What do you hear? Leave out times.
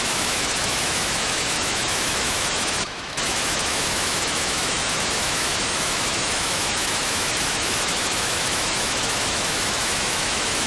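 Steady static hiss of FM-demodulated audio from an RTL-SDR receiver tuned to 435.7 MHz, listening for the D-Star-ONE-Sparrow CubeSat's 4800-baud GMSK telemetry.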